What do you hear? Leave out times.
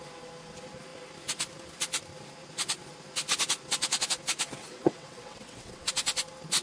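Aerosol spray-paint can hissing in short bursts as the cast-iron coin bank parts are coated.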